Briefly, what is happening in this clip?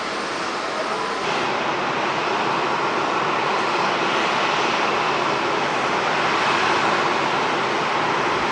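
Boeing 737-800 jet engines running at high power as the airliner rolls along the runway: a loud, steady roar.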